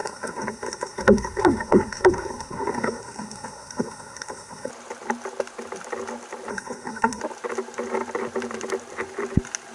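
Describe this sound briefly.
Underwater sound heard through the housing of a camera mounted on a speargun: a constant crackle of small clicks.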